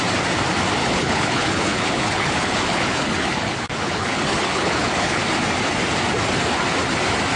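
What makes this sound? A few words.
river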